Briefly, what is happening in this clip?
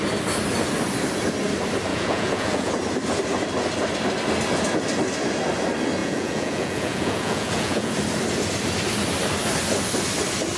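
Loaded centerbeam lumber flatcars of a freight train rolling past close by, steel wheels clattering steadily over the rail joints.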